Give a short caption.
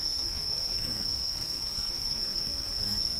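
Night insects trilling in one steady, unbroken high-pitched tone, with a few faint soft ticks now and then.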